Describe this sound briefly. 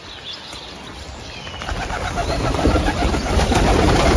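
A flock of white doves taking off, their wings flapping and clapping.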